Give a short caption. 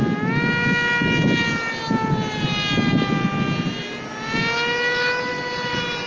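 Radio-controlled scale model of a Short SC.7 Skyvan flying overhead, its motor and propeller whine gliding in pitch.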